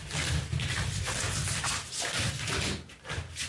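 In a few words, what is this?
footsteps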